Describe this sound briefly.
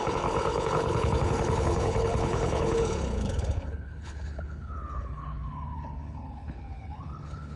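Yamaha PW50's small 49cc two-stroke single engine running and revving while ridden.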